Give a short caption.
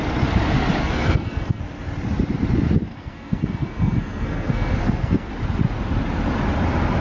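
Road traffic passing at a roundabout.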